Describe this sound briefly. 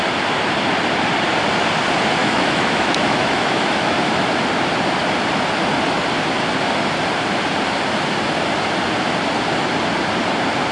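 Ocean surf breaking on a sandy beach: a steady, unbroken rush of waves.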